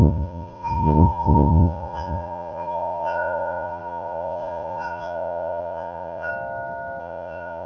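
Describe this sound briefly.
Wind chimes ringing in the wind, several tuned tones struck over and over and left to ring into one another.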